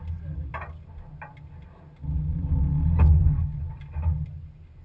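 Pinzgauer off-road vehicle running along a rough trail, a low engine and drivetrain rumble with scattered rattling clicks from the body, heard from the open rear bed. The rumble swells louder from about two to four seconds in, with one sharp knock near the middle of that stretch.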